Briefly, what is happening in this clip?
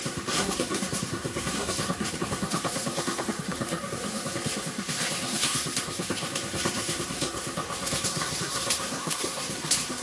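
Motor-driven sugarcane mill running steadily with a fast, even mechanical rhythm, with scattered sharp cracks as cane stalks are crushed between its gear-driven rollers to press out the juice for cachaça.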